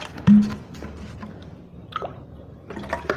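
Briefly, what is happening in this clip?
Off-camera handling noises in a small room: a string of clicks and knocks.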